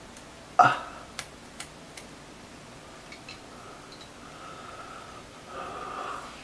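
Fingernails scraping zombie wound makeup off the skin of the temple and out of the hair: a few small clicks and soft scratching, with a short grunt about half a second in and a louder rush of hiss near the end.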